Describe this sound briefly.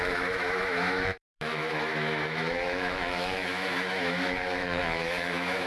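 Stunt motorcycle engine running at steady high revs as it circles the wooden wall of a well-of-death drum, its pitch wavering slightly, with two short breaks in the sound.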